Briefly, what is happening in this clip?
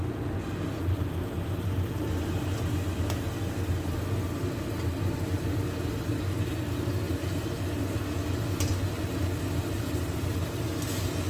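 Raw chicken pieces sizzling as they go into a pan of hot extra virgin olive oil, a steady hiss over a low hum, with a few light clicks.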